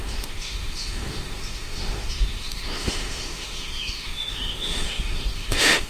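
Outdoor background with a low steady rumble and a bird chirping repeatedly in short, high notes.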